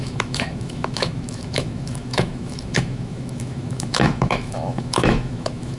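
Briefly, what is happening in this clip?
Slimes being poked, squeezed and stretched by hand: sticky clicking and popping, with several louder flurries of crackling. A faint steady low hum lies underneath.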